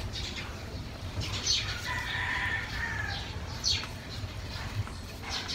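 A rooster crows once, faintly, about two seconds in, over light rustling of hands working potting soil and plant leaves.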